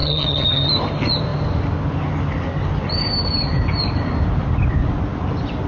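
Two dogs play-fighting on gravel, with a few short sharp sounds in the first second and a half. Birds chirp high and thin in the background, in the first second and a half and again about three seconds in.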